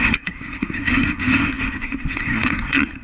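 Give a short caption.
Paddling an Intex Explorer inflatable kayak: paddle blades splashing through the water with dripping, and many irregular sharp clicks and knocks.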